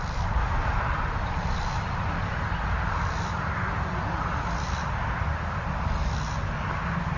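Steady outdoor background noise: a low rumble and a hiss, with a faint high-pitched pulse about every second and a half.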